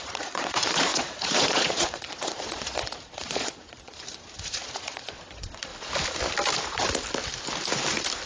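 Footsteps through dry brush and fallen branches: twigs crackling and snapping underfoot in irregular bursts, with one sharp snap about a second in.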